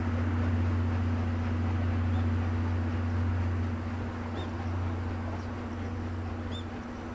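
Steady low rumble of a departing steam-hauled passenger train, slowly fading as it pulls away. Short high chirps repeat about every two seconds over it.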